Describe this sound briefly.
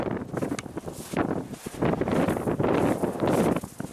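Wind buffeting the microphone: a loud, continuous rushing that rises and falls in gusts, with brief lulls.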